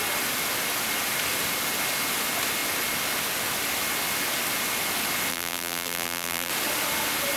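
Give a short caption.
Steady rushing hiss of pool water, with a faint steady high whine over it.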